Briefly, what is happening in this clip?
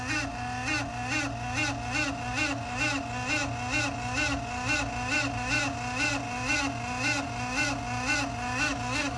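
Coolant pumps of a BMW S63TU V8 running during the cooling-system fill and bleed, with coolant flowing through.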